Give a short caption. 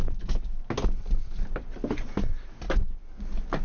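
Knocks and footsteps of someone climbing into and walking through a school bus, over a heavy low rumble.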